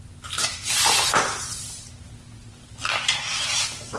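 Pages of a large art book being turned by hand: a paper swish about a second in that ends in a crisp snap, then a second, fainter rustle of paper near the end.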